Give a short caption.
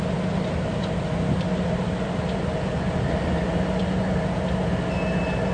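Canadian Pacific freight train moving slowly through a rail yard, with diesel locomotives running: a steady low rumble and hum.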